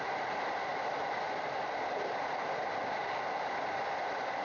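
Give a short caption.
Running noise of a JR electric commuter train heard from inside the passenger car: a steady rolling rush with a humming tone.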